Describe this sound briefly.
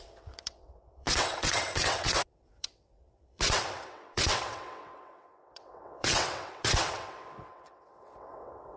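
Suppressed AR-15 carbine fitted with a YHM Turbo K suppressor, fired about fifteen times.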